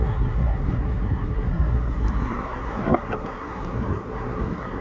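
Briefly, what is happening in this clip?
Car driving on a narrow country road, heard from inside the cabin: a steady low rumble of engine and tyre noise.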